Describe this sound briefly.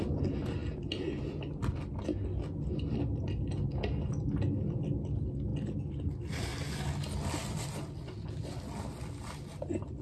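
Close-up chewing of a mouthful of sub sandwich loaded with lettuce, pickles, cheese and meats, with many small wet clicks and crackles throughout.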